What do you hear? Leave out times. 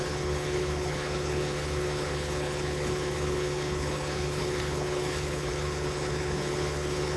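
Steady low hum of a car idling, heard from inside the cabin.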